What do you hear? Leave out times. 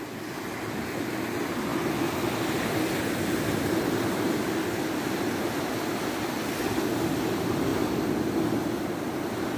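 Small sea waves breaking and washing up a sandy beach.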